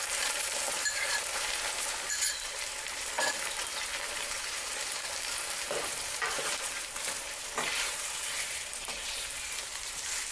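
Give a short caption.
Sauce sizzling in a hot frying pan of Brussels sprouts while a wooden spatula stirs, with scattered taps and scrapes against the pan.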